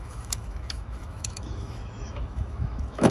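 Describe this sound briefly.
A few small metallic clicks.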